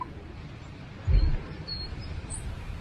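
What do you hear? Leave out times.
Small birds chirping in a quiet dawn background: many short, high chirps that drop in pitch, scattered irregularly.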